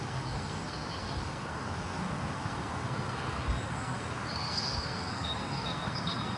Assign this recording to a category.
Soundscapes > Nature